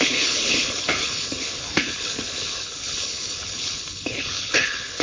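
Hot oil sizzling steadily in a wok, with a metal spatula scraping and knocking against the pan a few times.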